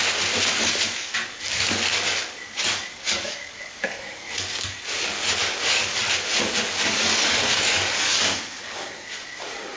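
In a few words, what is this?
polystyrene beads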